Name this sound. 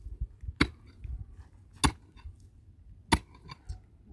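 hand tool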